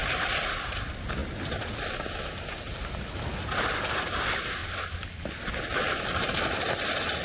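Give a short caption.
Wind rushing over a helmet-mounted action camera's microphone and skis hissing over groomed snow during a downhill run.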